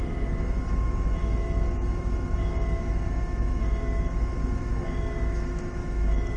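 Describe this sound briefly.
A large car ferry's engines and machinery droning steadily: a deep rumble with a steady hum of several tones above it.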